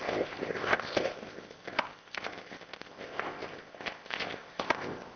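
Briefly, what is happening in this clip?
Hockey skate blades scraping and carving on outdoor ice, with frequent sharp clacks of hockey sticks striking pucks and the ice.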